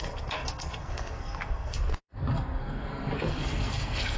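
Kitchen handling sounds: light clicks and knocks over a steady low hum, broken by an abrupt cut about two seconds in.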